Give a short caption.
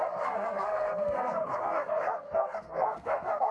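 Sled huskies howling and yelping together, many voices overlapping in a continuous, wavering chorus.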